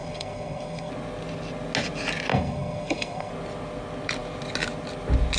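Handling noise of a phone LCD panel on a steel workbench: two sharp clicks about half a second apart, then a few lighter ticks and a low thud near the end, over a steady hum.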